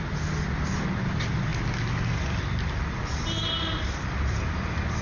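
Aerosol spray can of spray-on paint protection coating hissing in short bursts as it is sprayed onto motorcycle plastic panels, over a steady low vehicle rumble.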